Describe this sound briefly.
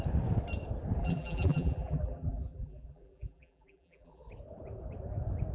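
Wild birds calling throughout in short, repeated squawking and chirping notes.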